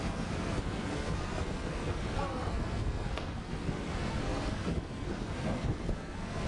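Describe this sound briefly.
Wind buffeting the camera microphone: a loud, steady rushing that covers the other sounds.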